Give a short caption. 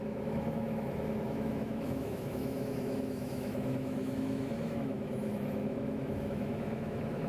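Kato HD512 crawler excavator's diesel engine running steadily under working load, heard from the operator's seat as the boom and bucket dig and lift wet mud, its note shifting a little as the hydraulics are worked.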